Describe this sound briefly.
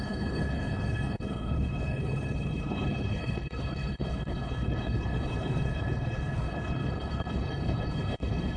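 Tour helicopter's turbine engine and rotor running, heard from inside the cabin: a steady loud rumble under a high whine of several steady tones.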